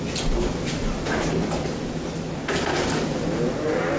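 A few light clicks and knocks over low room noise, the loudest about three seconds in.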